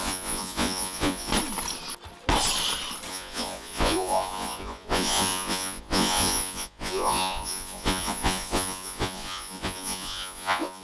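Gloved punches landing on a hanging heavy bag in quick, irregular combinations, with short grunts and sharp breaths from the boxer between them.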